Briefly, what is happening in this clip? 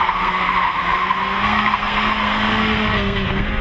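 Turbocharged Mazda Miata's four-cylinder engine revving up and down over and over as the tyres squeal steadily through long drifts.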